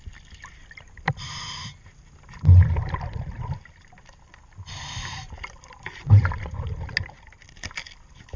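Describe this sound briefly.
Diver breathing through a regulator underwater in a slow, even cycle.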